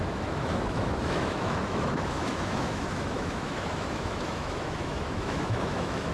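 Sea surf washing and splashing over the boulders of a rock jetty, a steady wash, with wind buffeting the microphone.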